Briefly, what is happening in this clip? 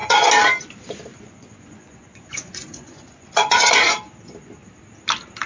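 Metal ladle scraping and clanking against an aluminium pot and stainless-steel bowls as dal is ladled out.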